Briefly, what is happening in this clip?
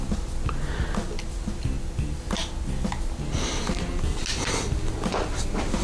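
Ampell Acro 1 .177 CO2 pellet pistol being loaded and readied by hand: light handling noise and a few sharp, faint metallic clicks from its loading mechanism.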